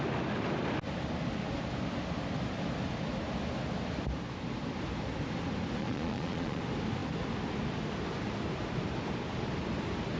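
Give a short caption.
Waterfall on the Rio Ave: a steady rush of falling water.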